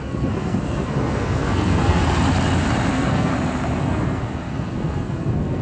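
Wind buffeting the camera's microphone: a loud, steady rush, heaviest in the low end, that cuts in suddenly about a third of half a second in.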